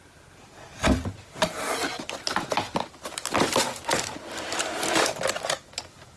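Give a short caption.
Handling noises from a clear plastic carrying case and packaging.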